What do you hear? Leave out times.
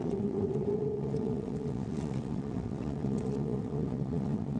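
Cabin noise of an Airbus A330-200 on its takeoff roll.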